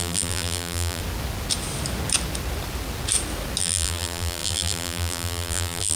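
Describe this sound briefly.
Small screwdriver working the screws out of the face of a Kaba Ace dimple lock cylinder: faint, scattered small metallic clicks and scrapes.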